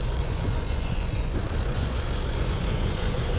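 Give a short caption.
Sportfishing boat's engine running steadily underway, with a steady rush of wind and water.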